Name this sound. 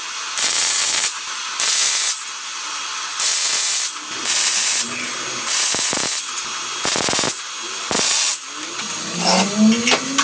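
aerosol spray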